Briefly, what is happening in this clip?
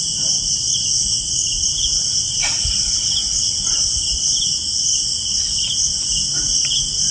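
Steady, high-pitched chorus of night insects, with a few faint scattered clicks and taps.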